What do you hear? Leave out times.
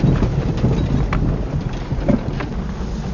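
Jeep's engine running at low speed while the vehicle crawls an off-road trail, a steady low rumble with scattered sharp clicks and knocks throughout.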